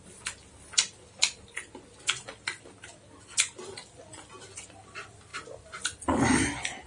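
Close-up eating sounds: wet chewing and lip smacks as a string of sharp irregular clicks. A louder, longer noise comes near the end.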